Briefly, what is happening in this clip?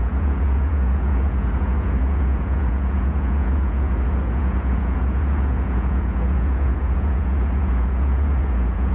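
Steady cabin noise of an Airbus A320 airliner in flight: an even rush of airflow and engines over a low drone.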